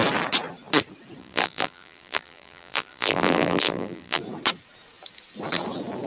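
A string of irregular sharp clicks and knocks, with short rushing noisy bursts in between.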